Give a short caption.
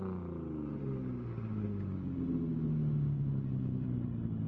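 Drift cars (a Nissan sedan and a Nissan 350Z) revving hard and bouncing off the limiter-like highs and lows as they slide, with tyre noise hissing and screeching under the engines.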